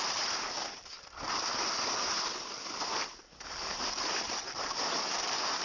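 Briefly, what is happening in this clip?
Skis carving down a groomed run, their edges scraping and hissing across the snow.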